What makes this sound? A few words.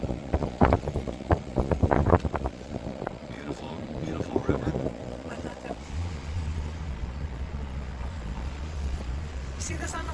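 wind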